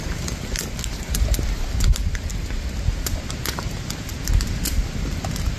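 Campfire crackling: scattered, irregular pops and snaps, one sharper snap about two seconds in.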